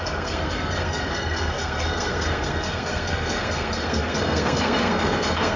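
Santa Fe intermodal freight train rolling alongside with a steady rumble and faint rhythmic ticking. A few louder knocks and creaks come a little past halfway.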